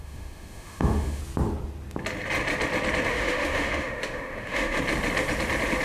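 Singer sewing machine, played as an instrument, stitching at a fast, steady rate for about four seconds, easing off briefly partway through. It is preceded by two sharp knocks about half a second apart.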